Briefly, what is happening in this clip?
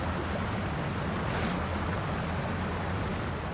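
Shallow beck water rushing over flat rock ledges and small cascades: a steady rush of running water.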